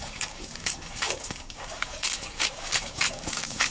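Sweet smoky barbecue seasoning being shaken from its container over raw chicken: an irregular string of crisp, high ticks and rustles, a few a second.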